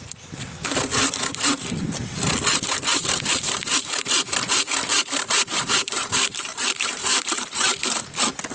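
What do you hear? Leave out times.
Bow saw cutting through a dead log with quick, steady back-and-forth strokes.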